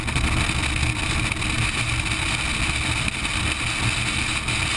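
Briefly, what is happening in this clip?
V8 Supercar's V8 engine at race pace, heard from a camera mounted outside the car over heavy wind rumble on the microphone.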